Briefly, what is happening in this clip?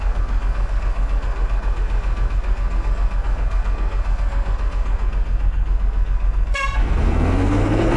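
RC dump truck tipping its gravel load.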